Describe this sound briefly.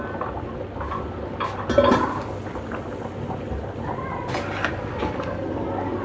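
Rice boiling in water in an aluminium pot, a steady bubbling, while a metal slotted spoon stirs and scrapes in the pot.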